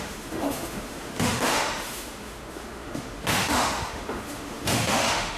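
Boxing gloves smacking focus mitts during pad work: about five sharp hits, irregularly spaced, each with a short ring of room echo.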